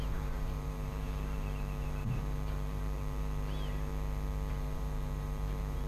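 A steady low hum with two faint, short high chirps, one near the start and one about three and a half seconds in, and a soft low thump about halfway through.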